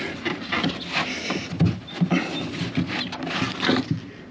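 Irregular clunks and rattles of a window regulator track being worked into place against the glass inside the door of a 2009 Chevrolet Silverado. Two sharper knocks come about two seconds apart.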